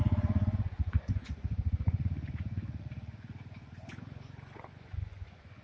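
A vehicle engine running with a rapid low pulsing, fading away over the first three seconds or so, with a few faint clicks after.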